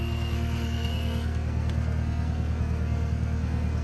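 Cat 259D3 compact track loader's diesel engine idling steadily, with a high, thin whine that cuts off about one and a half seconds in.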